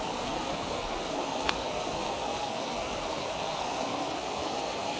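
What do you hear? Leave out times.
Steady rain falling, an even hiss.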